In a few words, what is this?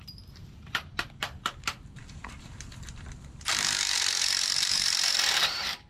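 impact wrench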